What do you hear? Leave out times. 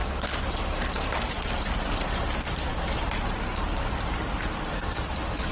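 Red fox chewing a piece of turkey: irregular wet clicks and smacks of its jaws and teeth on the meat.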